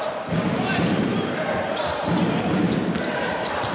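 Basketball game in an indoor arena: steady crowd noise, with the ball bouncing on the hardwood court in short sharp knocks throughout.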